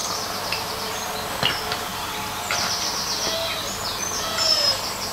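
Dogs whining faintly, a few groups of short high-pitched whines with quiet gaps between, in a quiet room.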